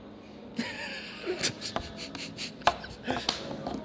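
Several sharp clicks of a folding pocket knife being flicked open and shut and fidgeted with, mixed with breathy laughter.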